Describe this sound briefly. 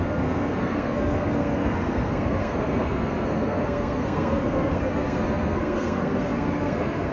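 R143 subway car heard from inside, running on the rails: a steady rumble of wheels and motors with a few faint steady tones, as the train slows into a station.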